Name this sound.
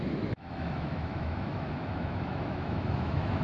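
surf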